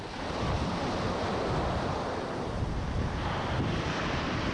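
Strong wind buffeting the microphone over waves surging on the shore: a loud, steady rush of noise with low rumbling gusts.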